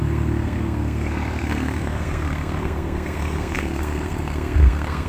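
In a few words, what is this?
engine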